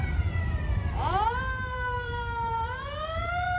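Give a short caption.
Classic car engines rumbling as they roll past at parade pace, under a siren wailing.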